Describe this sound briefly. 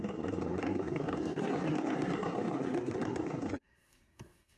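One Fast Cat exercise wheel rumbling as a cat runs in it, the wheel turning on its base.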